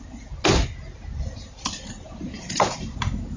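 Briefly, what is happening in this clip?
Sharp, scattered clicks and scrapes of a screwdriver working at an RV's outside outlet cover as it is loosened and pulled free.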